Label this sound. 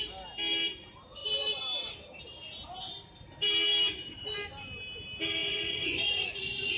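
vehicle horn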